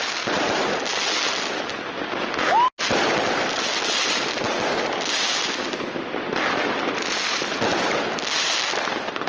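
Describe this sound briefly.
A Rubro 'Secret Salute' 54-shot fireworks cake firing, its shots bursting into gold crackling stars: a dense, continuous crackling of rapid pops that goes on without a break.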